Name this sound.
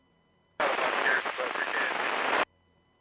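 radio transmission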